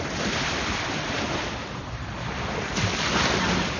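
Small sea waves washing up and breaking along the shoreline, swelling twice, with wind buffeting the microphone.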